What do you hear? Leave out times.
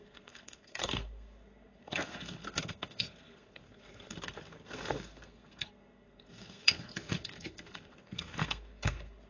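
Handling noise on a workbench as multimeter test leads and a multimeter are picked up and moved about: scattered rustles, light clicks and knocks.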